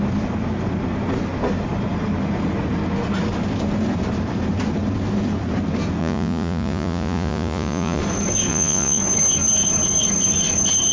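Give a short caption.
Tosaden streetcar running along the track, heard from inside the car: a steady low rumble and hum.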